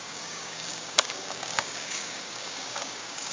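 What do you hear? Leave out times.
Dry leaf litter rustling and scraping as fallen fruits are picked up by hand from the ground, with short clicks and knocks.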